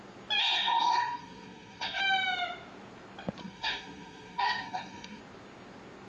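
Rubber squeaker in an Angry Birds Pig General chew toy squeaking as a puppy bites down on it. There are four squeaks: two longer ones, the second falling slightly in pitch, then two short ones.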